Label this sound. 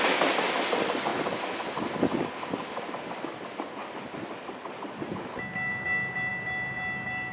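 freight train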